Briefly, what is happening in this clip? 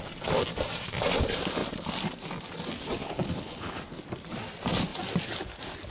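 Reflective bubble-foil window insulation being pulled off a van's side window.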